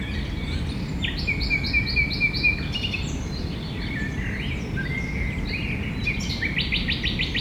Unnamed Road, Berlin, Germany - Dawn chorus with fox barks, a nightingale, blackbirds and other species
Dawn chorus day.